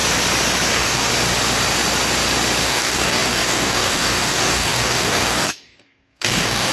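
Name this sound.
impact wrench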